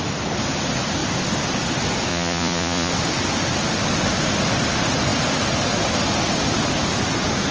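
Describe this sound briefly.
Rainforest creek water rushing and cascading over boulders.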